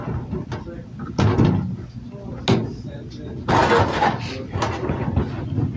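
Plastic clicks and knocks from handling the corner posts and rope of a toy wrestling ring: a string of separate sharp clicks, the loudest a clatter about four seconds in.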